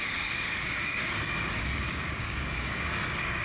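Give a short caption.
Airflow rushing over a helmet camera's microphone during a parachute descent under an open canopy: a steady hiss with occasional low buffets.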